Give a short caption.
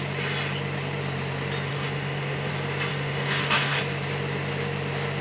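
Steady hum of machinery running at a constant pitch, with a few short sharp clinks from tool work at the tank.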